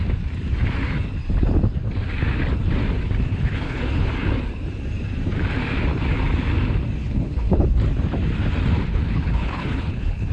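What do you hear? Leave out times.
Mountain bike ridden fast over dirt lines and a gravel track: steady wind noise on the camera's microphone mixed with tyre noise on dirt and gravel, broken by frequent knocks and rattles from the bike.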